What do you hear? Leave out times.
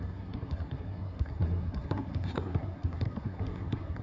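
Tennis ball hit against a practice wall: irregular sharp knocks of the ball off the racket strings, the wall and the hard court, with shoes scuffing on the court.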